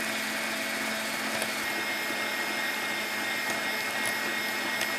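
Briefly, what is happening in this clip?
Electric hand mixer running steadily, its twin wire beaters whipping egg yolks and sugar in a glass bowl until the mixture turns thick and pale, with occasional light clicks of the beaters against the glass.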